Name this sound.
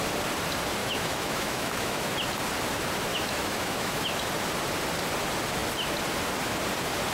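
bird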